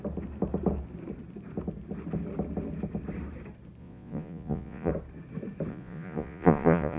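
Wired fabric ribbon rustling and scraping against a metal gift tin as it is pulled tight and tied, in irregular short scratchy handling sounds with a quieter stretch midway.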